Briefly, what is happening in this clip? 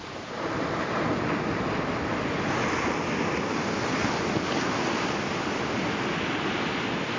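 High-tide ocean surf breaking and washing up the sand in two long surges.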